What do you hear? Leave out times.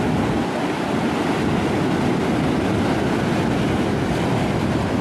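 Sea surf breaking over rocks onto a beach: a steady rush of crashing and foaming water.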